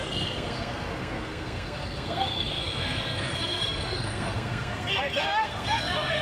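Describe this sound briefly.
Busy street traffic with vehicle horns tooting several times over people's voices.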